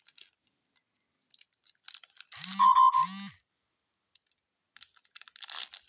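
Foil trading-card pack wrapper crinkling and being torn open, with scattered light crackles that thicken near the end. About two and a half seconds in, a short, loud two-part vocal sound rises over the crinkling.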